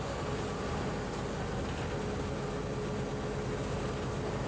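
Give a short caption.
Interior of a Modulo M108d city bus on the move: the engine running steadily under road and tyre noise.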